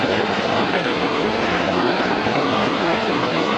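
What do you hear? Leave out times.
Iguazu Falls: a large waterfall's water pouring down in a steady, loud, unbroken rush that does not change.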